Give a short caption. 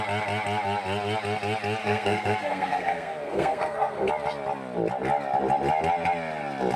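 Two-stroke chainsaw running at high revs while ripping a coconut trunk lengthwise into lumber.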